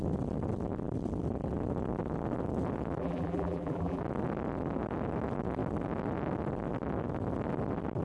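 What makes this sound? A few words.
hail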